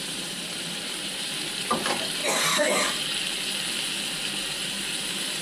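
Potato and eggplant curry sizzling and bubbling in a steel pot, a steady hiss. About two seconds in, a brief cluster of louder, sharp sounds lasts about a second.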